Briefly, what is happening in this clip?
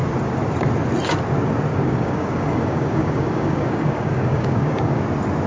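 A congregation on a carpeted floor getting up and shuffling into rows, with rustling clothing and movement over a steady low hum.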